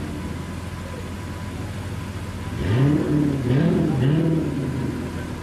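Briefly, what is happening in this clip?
Lamborghini supercar engine idling steadily with the car stationary.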